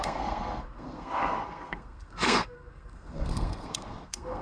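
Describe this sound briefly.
A person breathing heavily close to the microphone.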